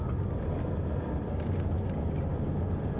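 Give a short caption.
Detroit Diesel Series 60 inline-six diesel of a 2001 MCI D4000 coach heard from the rear seats inside the bus, running steadily under way with a low drone.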